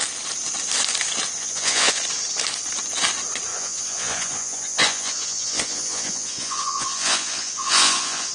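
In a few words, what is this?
leaf litter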